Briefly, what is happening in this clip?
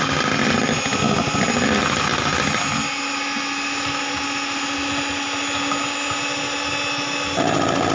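Electric hand mixer running steadily, its beaters whipping chilled cream in a stainless steel bowl. The sound gets louder and noisier in a few short stretches.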